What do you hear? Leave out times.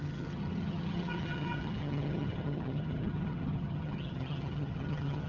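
Street traffic: a steady engine rumble from passing vehicles.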